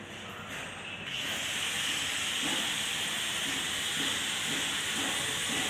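A steady, loud hiss starts abruptly about a second in and holds.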